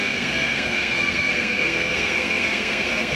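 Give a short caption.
On-board sound of an SK Modified's small-block V8 at racing speed.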